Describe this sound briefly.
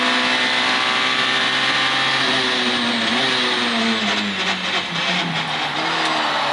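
Citroën C2 R2 Max rally car's 1.6-litre four-cylinder engine, heard from inside the cabin under hard acceleration.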